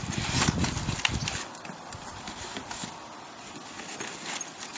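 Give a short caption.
Clicks, rattles and knocks of a folded Birdy bicycle's metal frame, pedals and handlebar being shifted and pressed into a fabric travel bag.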